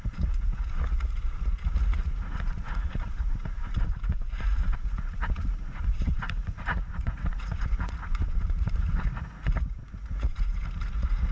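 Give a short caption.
Mountain bike descending a rough dirt-and-rock trail: wind buffeting the microphone over the tyres on the dirt, with frequent knocks and rattles from the bike going over bumps and rocks.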